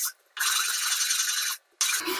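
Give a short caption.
A flat hand file being pushed across a metal ring clamped in a vise.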